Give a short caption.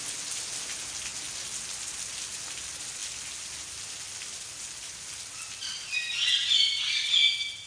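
Steady patter of rain.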